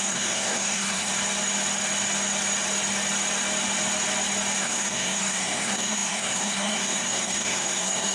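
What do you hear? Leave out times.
Chester DB10 bench lathe running steadily while a twist drill in the tailstock chuck is fed into a spinning brass rod: an even motor and gear hum with a high steady whine above it.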